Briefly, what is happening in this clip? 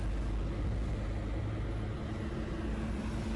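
Suzuki car driving at highway speed, heard from inside the cabin: a loud, steady, deep rumble of road, wind and engine noise.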